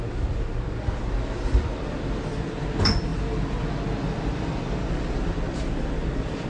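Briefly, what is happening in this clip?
Steady low mechanical rumble.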